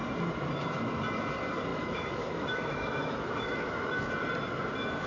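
Large-scale model geared logging steam locomotive (West Side Lumber Co. No. 12) running slowly on its track with its log cars. Its train sound plays over a steady, dense background noise.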